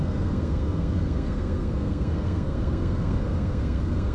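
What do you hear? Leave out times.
Audi S8 Plus's twin-turbo V8 car at high speed: a steady, loud drone of engine, wind and tyres.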